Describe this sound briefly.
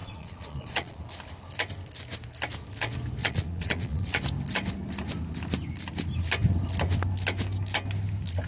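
Hand ratchet clicking in quick, uneven strokes while a bolt is turned during an engine torque mount replacement.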